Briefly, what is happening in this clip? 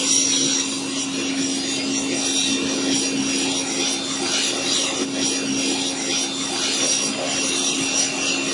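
Homemade metal-melting furnace running with a steady rushing roar and a steady hum.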